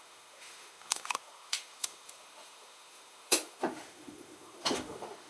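Hitachi BeatWash top-loading washing machine giving irregular sharp clicks and clunks: a quick cluster about half a second in, single clicks after it, the loudest knock a little past the middle and a ringing clatter near the end, over a faint hum. The clicking is one of the abnormal noises of its failing clutch.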